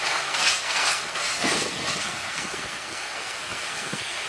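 Coal hopper cars of a freight train rolling past: a steady rush of wheels on rail with irregular clicks and clunks, most of them in the first two seconds.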